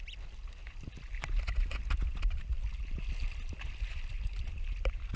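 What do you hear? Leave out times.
Water splashing and sloshing against a kayak's hull as a hooked marlin thrashes alongside, over a steady wind rumble on the microphone.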